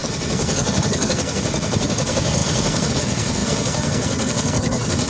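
CH-47 Chinook's tandem rotors running on the ground, a rapid even chopping of the blades over the rumble of its twin T55 turboshaft engines, with a faint high turbine whine.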